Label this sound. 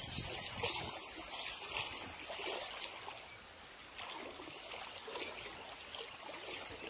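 insects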